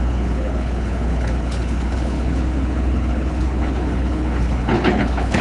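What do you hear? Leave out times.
Komatsu PC78US excavator's diesel engine running steadily under load with a low drone while its arm works in a tree.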